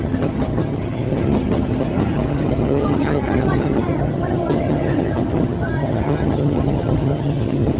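Kangra Valley Railway narrow-gauge train running along the track, a steady rumble of wheels on rails heard from inside the coach at an open window.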